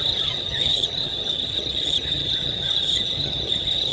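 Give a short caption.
Night insect chorus: a continuous high-pitched trill, with faint scattered calls beneath it.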